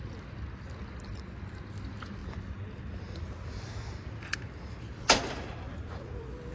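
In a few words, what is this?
fishing lure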